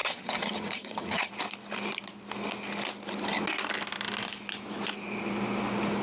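Crinkling and crackling of a metallized anti-static plastic bag being handled and pulled open as a small circuit board is slid out. It stops a little past halfway.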